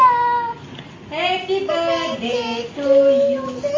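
A young child singing in long, held, wavering notes, with a second, lower voice singing along from about halfway.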